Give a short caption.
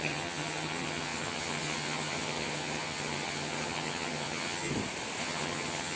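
Flooded river pouring over a weir: steady rushing of churning floodwater.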